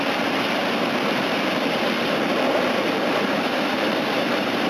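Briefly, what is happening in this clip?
Hot air balloon's propane burner firing in a long, steady blast.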